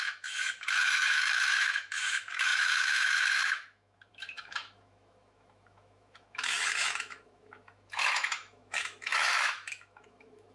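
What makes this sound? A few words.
wind-up toy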